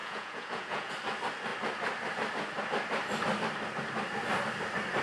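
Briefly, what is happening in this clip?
Steam locomotive working a train, with wheels clattering over the rail joints and steam hissing.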